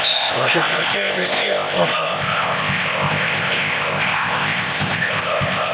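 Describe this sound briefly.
A basketball being dribbled on a hardwood court under steady arena crowd noise, with short squeaks from players' shoes.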